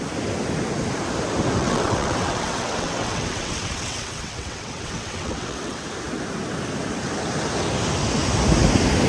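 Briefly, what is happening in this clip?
High surf breaking on a beach.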